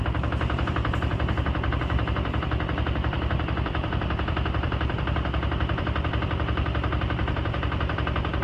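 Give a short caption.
The engine of a small outrigger boat running steadily under way, a fast even chugging.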